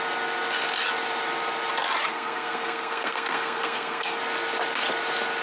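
A cardboard shipping box being opened by hand: a longer scraping rasp about two seconds in, then several sharp clicks and ticks as the tape and flaps are worked. A steady electrical hum runs underneath.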